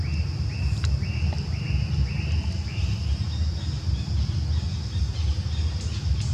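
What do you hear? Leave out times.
Forest ambience: a steady high insect drone.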